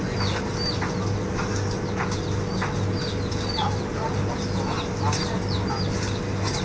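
Birds chirping: short high chirps repeating about twice a second, with a few lower calls among them, over a steady low hum.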